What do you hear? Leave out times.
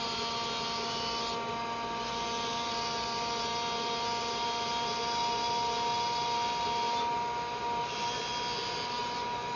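Dental laboratory micromotor handpiece running at a steady high whine, its bur grinding a gypsum stone study model with a scratchy hiss that breaks off briefly several times.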